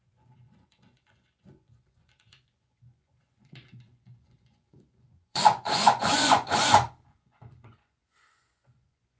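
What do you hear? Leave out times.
Cordless drill driving the mounting bolts of a longboard truck into the wooden deck.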